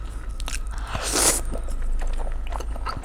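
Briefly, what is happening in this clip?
Close-up eating sounds: a person chewing and slurping spicy instant noodles.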